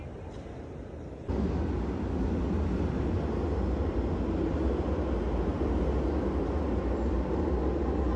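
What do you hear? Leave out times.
Steady running noise inside a train carriage.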